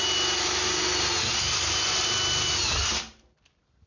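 Cordless drill running with a spade tile bit grinding through glazed porcelain wall tile, steady, then stopping suddenly about three seconds in.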